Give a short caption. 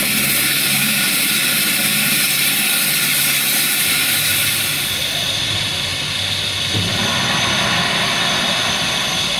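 Steam locomotive hissing steadily as steam escapes.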